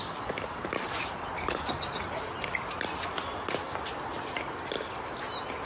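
Pickleball paddles popping a plastic ball back and forth in a soft exchange at the net: sharp hits about once a second, with fainter ticks between them.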